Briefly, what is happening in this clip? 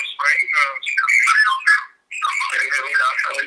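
A person's voice coming over a poor video-call audio link, thin and tinny, with the lows missing, and broken up so that no words come through clearly.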